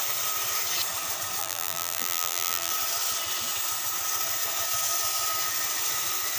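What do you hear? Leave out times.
Band saw running and cutting through a thick block of wood: a steady machine drone with a constant thin whine over it.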